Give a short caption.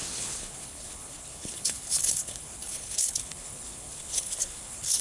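Handling noise from jigging a small winter ice-fishing rod.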